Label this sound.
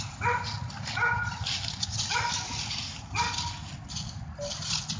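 dog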